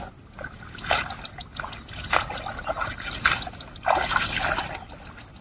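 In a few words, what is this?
water splashing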